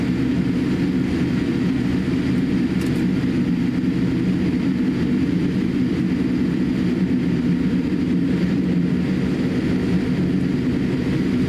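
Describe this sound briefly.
Cabin noise of a Boeing 787-8 taxiing: a steady low drone from its GEnx-1B engines at taxi thrust, with no change in level.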